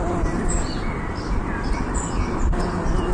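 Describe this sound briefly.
Bumblebee buzzing faintly at wallflowers, in several short spells that stop and start.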